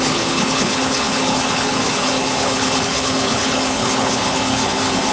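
Brother TC-32BN-QT CNC drill and tap center running under power: a steady machine hum with a faint, fast high-pitched pulsing over it.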